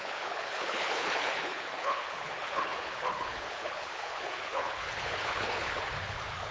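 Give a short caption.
Gentle shallow water lapping and trickling over wet sand at low tide, swelling softly a couple of times.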